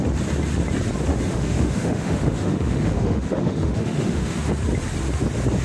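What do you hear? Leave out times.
Strong wind blowing across the microphone over a rough sea, with big monsoon-driven waves surging and breaking against a concrete seawall.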